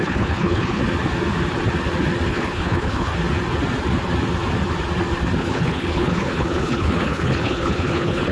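1987 Dayton 20-inch box fan with a McMillan motor running: a steady rush of air with a constant motor hum, fading out near the end.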